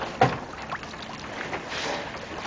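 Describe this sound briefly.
Steady wind and sea noise on a sailboat's deck, broken by a few short sharp knocks.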